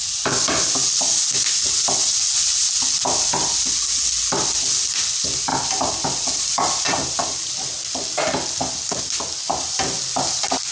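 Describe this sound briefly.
Diced onions sizzling as they fry in melted margarine in a frying pan.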